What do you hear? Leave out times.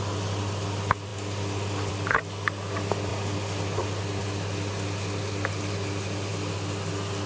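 Steady hum and water-flow hiss from the reef aquarium's pumps, unchanging throughout.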